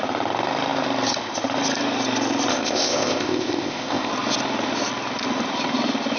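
Dirt bike engine running hard under load as it climbs a steep dirt hill: a pulsing exhaust note, loudest in the first second or so, dipping briefly, then holding steady, with a few short clicks.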